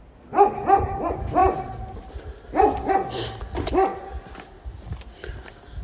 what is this
Sound effects > Animals
Blue black devil dog barking on the street.